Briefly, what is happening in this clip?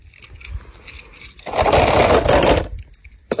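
Toy cars being handled and moved over a stone surface.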